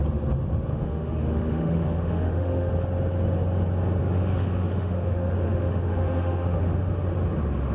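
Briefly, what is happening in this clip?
Steady road noise of a car driving, heard inside the cabin, with a low drone under an even hiss.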